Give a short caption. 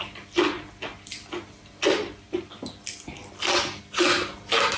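Close-up mouth sounds of a person eating spicy shredded cucumber salad by hand.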